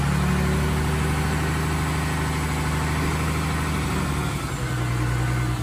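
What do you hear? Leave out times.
Heavy diesel engine of earthmoving machinery running steadily.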